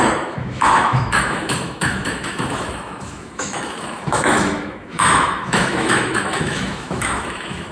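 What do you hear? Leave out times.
Table tennis balls clicking off the racket and bouncing on the table during serve practice: runs of quick sharp ticks, many speeding up as a ball bounces to rest, repeated with short pauses between serves.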